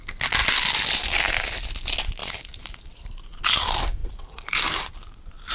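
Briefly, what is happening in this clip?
Close-up chewing and crunching of a person eating rice and fish curry by hand.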